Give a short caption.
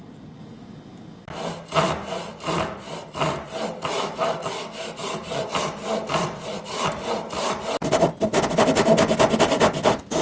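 Fine-toothed hand saw cutting through a light softwood strip in quick, even back-and-forth strokes.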